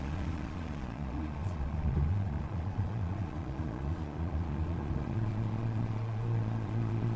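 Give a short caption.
Golf R's turbocharged 2.0-litre four-cylinder engine pulling on track, heard from inside the cabin over steady tyre and road noise. The engine note holds fairly level through a long bend.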